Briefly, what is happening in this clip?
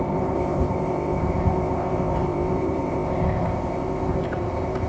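Steady electrical hum made of several fixed tones over a constant hiss, with no speech.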